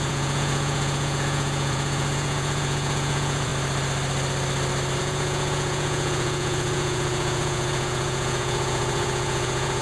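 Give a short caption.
1930 Atlas Diesel type C2DKV monoblock compressor running at a steady, even speed after its complete overhaul.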